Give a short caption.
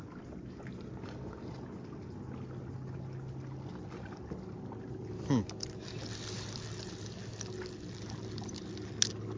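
Steady low hum of a bow-mounted trolling motor holding the boat in place.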